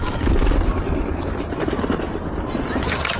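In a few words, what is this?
bird wings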